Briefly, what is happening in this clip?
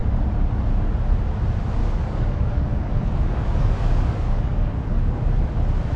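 Steady low rumble of a workboat's engine running, mixed with wind buffeting the microphone.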